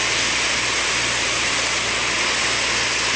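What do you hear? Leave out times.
Steady hiss of background noise, even throughout, with no distinct events.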